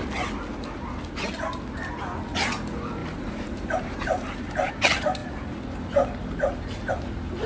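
Pit bull-type dogs playing, giving a string of short barks and yips, most of them in the second half.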